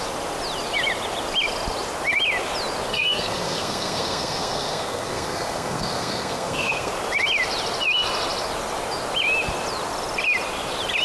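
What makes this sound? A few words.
bird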